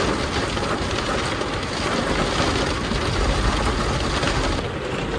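Heavy rain drumming steadily on the roof of a Toyota 4Runner, heard from inside the cabin, with a brief low rumble about three seconds in.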